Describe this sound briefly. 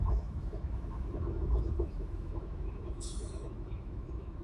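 Steady low rumble of a car driving through city streets.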